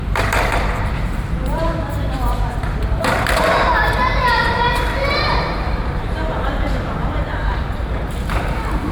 Transformation of the old paper mill, Child, skateboard, Traffic sound, Binaural recordings, Sony PCM D100+ Soundman OKM II
Wujie Township, Yilan County, Taiwan, 6 November 2017